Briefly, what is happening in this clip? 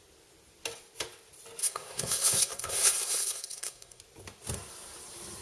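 Plastic food packaging in a freezer drawer rustling and crinkling as it is handled.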